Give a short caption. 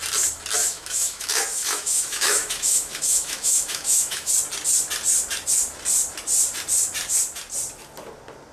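IKEA PEPPRIG broom's stiff bristles sweeping across a tiled floor.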